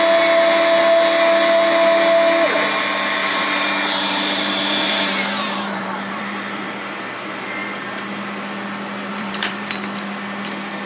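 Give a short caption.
Router spindle of a homemade CNC router cutting wood.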